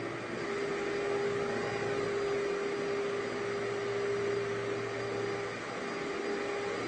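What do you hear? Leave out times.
Workhorse commercial upright vacuum cleaner running steadily on carpet as it is pushed along, a constant motor drone with a steady tone over it. It is doing the dry-soil vacuuming of the carpet, pulling loose grit into its canister.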